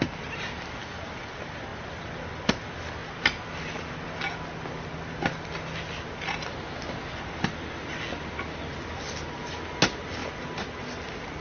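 Hand-driven under-sidewalk boring tool worked up and down by its T-handle, giving sharp knocks every second or so at an uneven pace, as the rod is driven through the soil beneath the sidewalk.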